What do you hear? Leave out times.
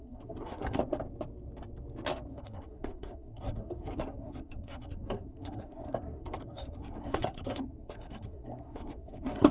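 Irregular clicks, taps and scrapes of a fluorescent ballast and its wires being handled and pulled inside a metal recessed light fixture, over a steady low hum.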